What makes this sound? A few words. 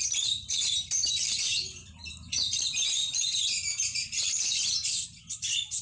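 parrot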